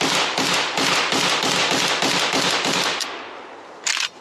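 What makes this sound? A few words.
rifle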